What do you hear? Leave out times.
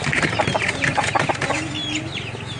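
Wild chicken clucking.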